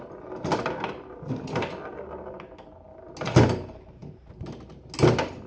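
Tabletop mini foosball game in play: the players on the rods strike the ball and the rods knock against the plastic table, a series of sharp clacks at irregular intervals. The loudest come about three and four and a half seconds in.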